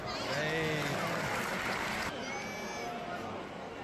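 Football stadium crowd noise: spectators shouting and calling out around the stands, with some cheering. The sound changes abruptly a little past halfway, where the footage cuts.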